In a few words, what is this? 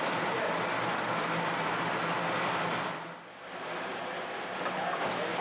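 dough mixer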